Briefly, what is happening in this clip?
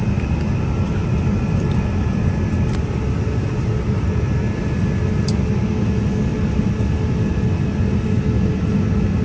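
Airbus A350 cabin noise in flight: a steady low rumble of engines and airflow, with faint steady tones above it. A few light clicks are scattered through it.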